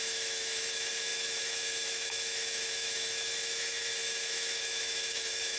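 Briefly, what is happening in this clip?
Steady whine of small electric motors on a model railway layout.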